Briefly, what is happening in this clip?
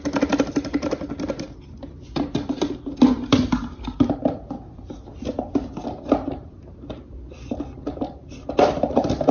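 Packed dust, lint and grit sliding and pouring out of a Bissell PowerForce Helix vacuum's dust bin onto carpet.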